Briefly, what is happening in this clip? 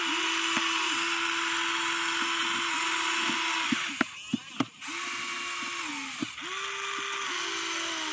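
Electric motors of a radio-controlled model excavator whining as it digs and swings, the pitch stepping up and down as the motors start, stop and change load.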